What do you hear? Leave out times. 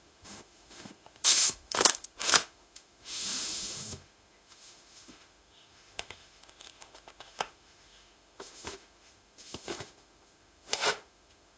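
Paper and cardboard packaging handled and opened by hand: scattered taps, clicks and short rustles.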